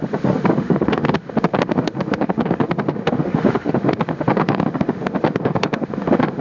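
Wind buffeting a phone's microphone while moving, a loud, irregular rush broken by rapid crackles and gusts.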